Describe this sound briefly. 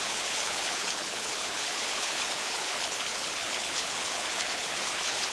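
Steady rain falling on garden plants, an even, unbroken hiss of drops.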